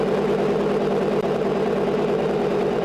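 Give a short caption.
GM 6.6 L L8T gas V8 with a GM Borla cat-back exhaust idling steadily after a cold start, heard right at the exhaust tip.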